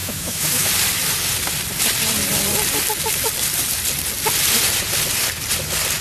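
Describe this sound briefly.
Dry rice straw rustling and crackling as it is handled and packed around a bamboo nest frame.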